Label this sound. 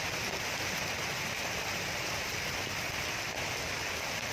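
coucal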